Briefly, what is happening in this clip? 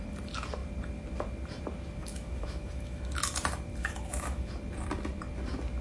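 Crunchy chewing of a dried apple chip: irregular crisp crunches and crackles.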